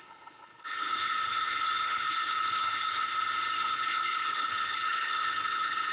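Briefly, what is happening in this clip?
Motorboat engine running at speed: a steady high-pitched whine over a low hum.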